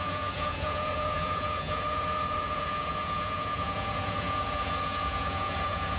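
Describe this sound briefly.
Samach RMJ1514 CNC band saw running and resawing a wooden board as it is fed past the blade: a steady machine whine with a high held tone and a lower one over a low rumble.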